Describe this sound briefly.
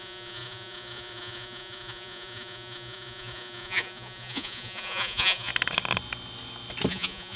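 Steady electrical hum.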